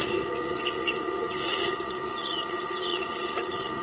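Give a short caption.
A steady hum of several held tones, with small birds chirping in short, repeated calls over it.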